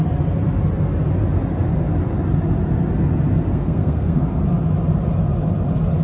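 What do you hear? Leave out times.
Steady loud drone of an Airbus A330-300 airliner in flight, heard inside the lavatory, with a deep rumble underneath.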